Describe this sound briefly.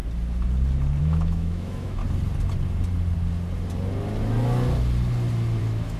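Toyota GT86's 2.0-litre flat-four engine heard from inside the cabin, pulling at low speed.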